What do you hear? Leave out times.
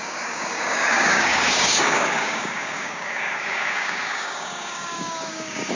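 Electric radio-controlled model airplane flying past.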